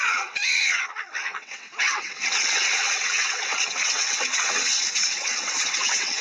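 Sea water splashing and sloshing against a breakwater, an uneven rushing noise that sets in about one and a half seconds in after a short lull.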